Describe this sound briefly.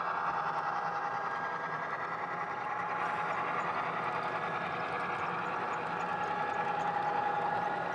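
Model passenger train running past, a steady whir of its motor and wheels rolling on the rails with a steady whine.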